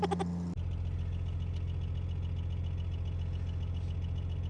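1997 Dodge Ram's 5.9 Cummins inline-six turbo diesel idling steadily at about 900 RPM while still cold, with a light, even ticking of diesel clatter over the low hum. A short louder sound comes at the very start.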